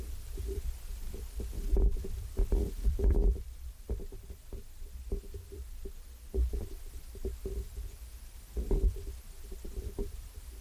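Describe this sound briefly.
Muffled low rumble with irregular thumps: handling noise from a hand-carried camera's microphone. A faint steady hum runs underneath.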